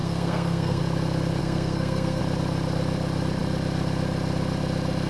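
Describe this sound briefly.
BMW Z4 sDrive20i's 2.0-litre turbocharged four-cylinder started from cold through its stock twin-tip exhaust.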